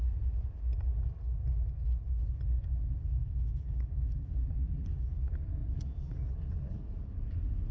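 Footsteps and light knocks on a diesel locomotive's steel steps and front walkway and through its nose door, scattered clicks over a steady deep rumble.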